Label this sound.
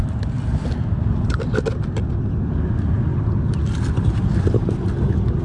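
rocks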